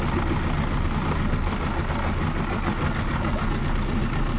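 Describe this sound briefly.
Small fishing boat's outboard motor running steadily at low speed.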